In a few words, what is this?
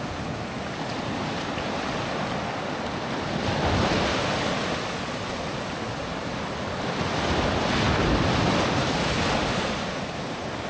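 ocean waves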